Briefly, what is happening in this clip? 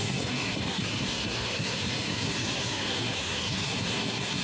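SNCF electric multiple-unit passenger train passing close by at speed: a steady rumble and rush of wheels on rail.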